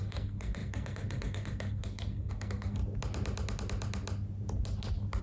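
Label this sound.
remote control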